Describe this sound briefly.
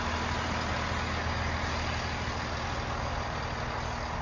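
Class 158 Express Sprinter diesel multiple unit arriving.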